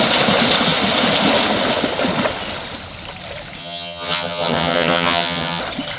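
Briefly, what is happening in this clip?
Water splashing as a person runs and wades through shallow river water.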